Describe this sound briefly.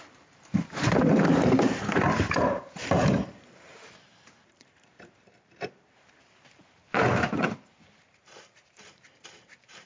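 Intermittent metal knocks and clanks of a steel tractor front fender and its bracket being fitted and bolted on, with a wrench worked on the bolts.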